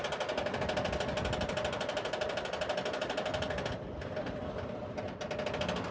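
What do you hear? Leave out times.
Roller coaster train being hauled up a chain lift hill: a fast, steady clatter of the anti-rollback dogs over the ratchet track along with the rattle and hum of the lift chain.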